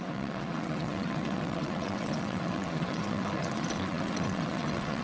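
Flour-battered stuffed tofu frying in shallow hot oil in a frying pan: a steady sizzle with small crackles, over a steady low hum.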